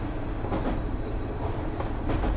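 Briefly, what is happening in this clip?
Inside a diesel railcar under way: a steady rumble of engine and wheels on the rails, with scattered clacks from the track.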